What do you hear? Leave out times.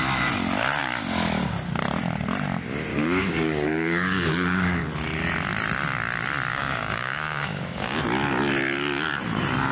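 Motocross dirt bike engines racing, their pitch rising and falling sharply again and again as the riders open and close the throttle.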